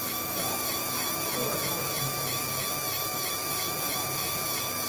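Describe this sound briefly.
Fiber laser marking machine running as it marks a picture onto a coated lock: a steady whine of several high tones over a low hum.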